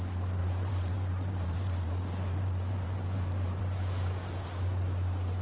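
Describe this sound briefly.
Small fishing tender's outboard motor running steadily under way.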